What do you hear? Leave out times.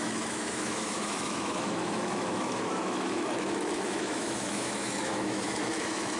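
Tour-Type modified race car engines running at low speed, their pitch rising and falling slowly, with indistinct voices in the background.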